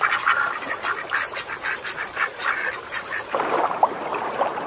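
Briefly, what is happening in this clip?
Ducks quacking and calling.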